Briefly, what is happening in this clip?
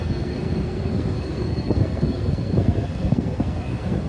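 Freight train of double-stack container cars rolling across a steel railway bridge: a steady low rumble of wheels on rail.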